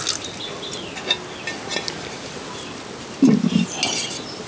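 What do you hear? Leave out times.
Water poured into a pot of sliced ivy gourd.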